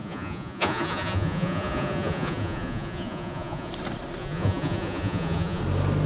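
A vehicle engine starting and running low and steady, with a sharp click about half a second in.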